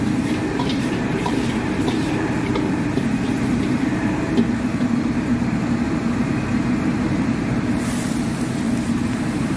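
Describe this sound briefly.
Commercial gas wok range running with a steady rushing noise, mixed with a tap pouring water into a pot beside the wok. Scattered clinks of the cooking utensil against the steel wok sound through it.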